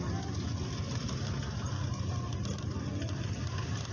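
Car engine and road noise as a steady low drone, heard from inside a vehicle in slow traffic.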